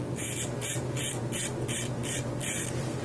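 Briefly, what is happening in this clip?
Rockwell R1 butterfly double-edge safety razor scraping through lathered beard stubble in short strokes, a crisp rasp with each pass.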